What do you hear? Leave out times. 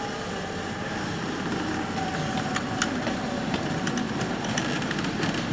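7¼-inch gauge miniature train running along the track: a steady rumble with scattered clicks and knocks from the wheels on the rails.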